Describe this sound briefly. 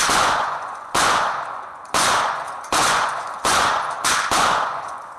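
Two guns fired together in a rapid, uneven string.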